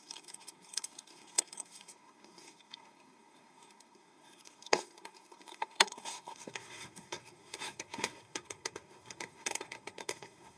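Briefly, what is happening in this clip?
Handling noise on a workbench: light clicks, taps and rattles of cables and small wood pieces being fitted. Late on, a cordless drill runs in two short bursts, driving screws into the wood.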